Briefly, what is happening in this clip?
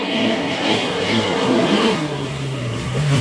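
Dirt bike engine revving hard and dropping back, over and over, as the bike accelerates, shifts and slows on a dirt trail. The pitch climbs and falls in repeated sweeps, loudest as the bike comes close.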